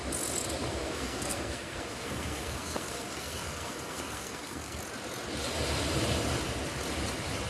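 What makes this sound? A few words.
wind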